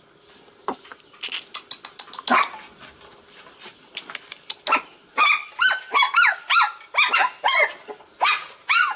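Young puppies yelping: a fast run of short, high-pitched cries, about three a second, starting about halfway, after a few light knocks and scratches from the pups scrambling about.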